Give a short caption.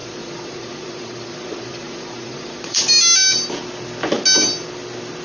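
Brushless motor beeping as a 30 A BlueSeries ESC running SimonK firmware powers up with the throttle at full.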